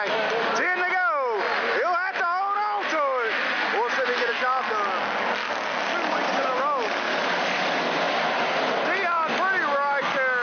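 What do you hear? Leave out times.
A pack of IMCA Hobby Stock race cars running on a dirt oval, their engines revving up and down, with pitch sweeps rising and falling as the cars pass.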